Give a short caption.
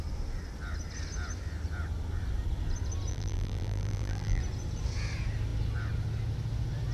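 Distant passenger train approaching.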